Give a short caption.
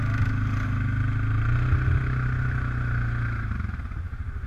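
Suzuki ATV engine running under the rider, its pitch rising and falling again and again as the throttle is opened and eased off over rough, wet trail, with a steady higher whine and a few brief rattles and knocks.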